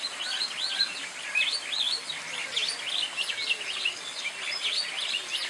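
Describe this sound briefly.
Birds chirping.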